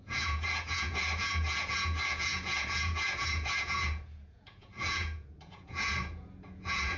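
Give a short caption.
Hand filing with a round file, rasping back and forth across a hardened steel knife blade held in a vise to cut small notches along the spine.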